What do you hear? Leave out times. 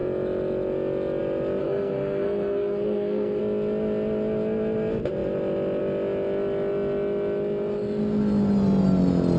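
Mini Cooper race car's four-cylinder engine heard from inside the cabin.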